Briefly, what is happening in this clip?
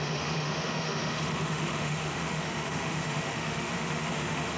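2008 Ford F-450 ambulance idling.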